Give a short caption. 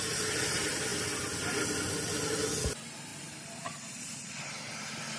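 Oxy-fuel cutting torch hissing steadily as it cuts through the steel of a truck's rear axle housing.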